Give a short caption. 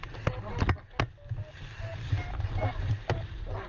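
Wind rushing over a helmet camera's microphone during a parachute descent, with a number of sharp cracks.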